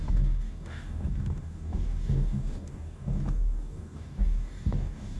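Rumbling, pulsing background noise from a microphone with water in it, aboard a small inflatable boat, with irregular knocks and crackles.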